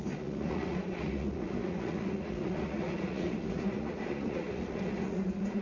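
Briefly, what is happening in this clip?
Stainless-steel passenger train running along the track, heard from inside the carriage: a steady rumble and hum of wheels on rail.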